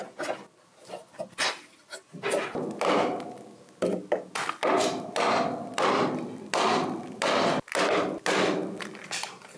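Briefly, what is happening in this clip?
Steel bar striking and levering out the slices of wood between saw kerfs in an old oak beam.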